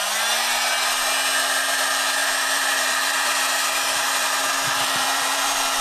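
Electric heat gun switched on: its fan motor spins up with a rising whine in the first half-second, then runs steadily with a loud, even rush of blown air.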